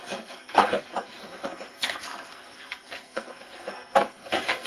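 Computer keyboard being typed on hard and fast, an uneven clatter of keystrokes with a louder knock about a second in and another just after four seconds.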